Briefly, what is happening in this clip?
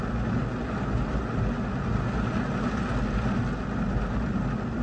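Heavy rain falling on a car's roof and windshield, heard from inside the car as a steady hiss over a low, even rumble.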